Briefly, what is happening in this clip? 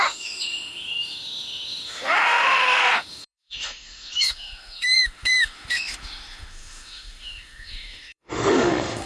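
A run of calls from several different animals, one short clip after another with abrupt cuts between them.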